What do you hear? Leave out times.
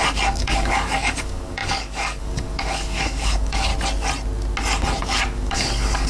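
A pen drawing on paper: irregular scratching strokes of varying length, over a faint low hum.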